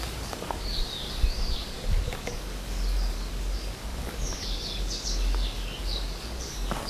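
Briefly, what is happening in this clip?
Outdoor ambience of birds calling: repeated short, falling high-pitched chirps from several birds, over a steady low rumble, with a few brief clicks.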